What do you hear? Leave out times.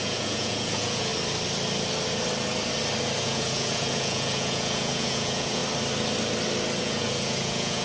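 An engine running steadily.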